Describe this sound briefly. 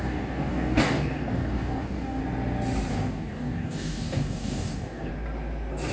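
Doosan DX55 wheeled excavator's diesel engine running steadily under hydraulic load while it loads a small dump truck, with repeated thuds and clatter as soil and broken bricks drop from the bucket into the truck's steel bed.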